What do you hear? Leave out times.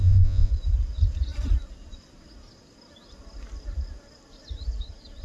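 Outdoor ambience.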